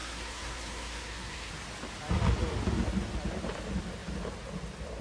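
Steady heavy rain, with a loud thunderclap a little over two seconds in and a rumble that fades away after it.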